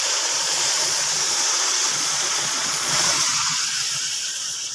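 Hot milk poured into a wok of vermicelli fried in oil, sizzling and hissing as it hits the hot pan, easing off near the end.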